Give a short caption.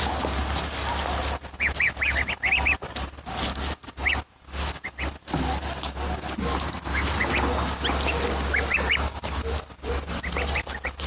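A flock of domestic goslings peeping: short, high, thin calls, often in quick runs of several, coming on and off throughout.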